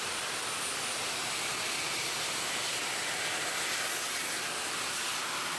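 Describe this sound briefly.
Jet suit's small arm- and back-mounted jet turbines running as the pilot hovers: a loud, steady rushing jet noise with a thin high whine.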